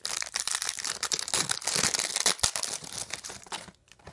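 Trading-card pack wrapper crinkling as it is handled and pulled off the cards; the crackling stops about four seconds in.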